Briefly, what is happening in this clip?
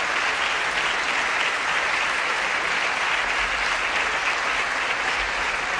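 Large concert-hall audience applauding steadily, with the performers on stage clapping too.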